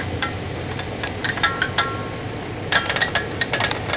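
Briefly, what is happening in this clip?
Irregular clicks, taps and short scraping rustles of a hot-wire foam cutter's wire being drawn along plywood rib templates through a foam block to cut a wing core.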